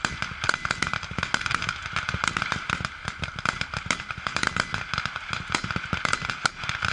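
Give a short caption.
Many M1903 Springfield bolt-action rifles in .30-06 firing rapid fire along a firing line.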